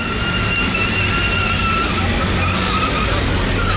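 Small hatchback engine running under throttle as the car makes a tight turn, with a wavering high squeal that is strongest in the first couple of seconds and then breaks up.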